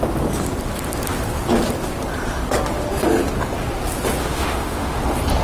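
Mostly quiet, with a few faint taps and scuffs as a toddler's hands and boots move on a steel diamond-plate playground platform. There are also a couple of short, faint voice sounds about one and a half and three seconds in.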